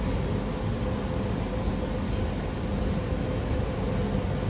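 Steady background noise: an even hiss with a low rumble underneath and a faint steady hum, unchanging throughout.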